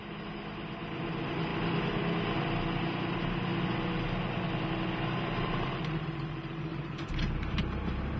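John Deere front-loader tractor's diesel engine idling steadily, fading in over the first couple of seconds. A few sharp clicks come near the end.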